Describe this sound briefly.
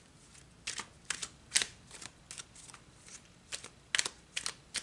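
A deck of tarot cards being shuffled by hand.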